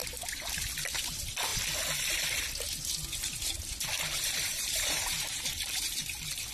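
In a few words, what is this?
fish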